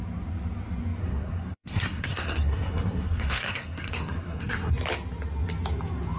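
Clear plastic food wrapping crinkling and crackling in short sharp bursts as it is peeled off by hand, starting about two seconds in, over a low steady hum.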